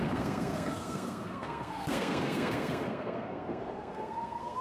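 Fireworks going off: one sharp, loud bang about two seconds in that fades out over the next second or so. A thin whistling tone glides down before the bang and slowly rises after it.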